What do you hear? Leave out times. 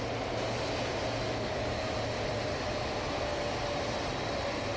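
Jet airliner's turbofan engines running at low power: a loud steady roar with a high whine that slowly falls in pitch, holds.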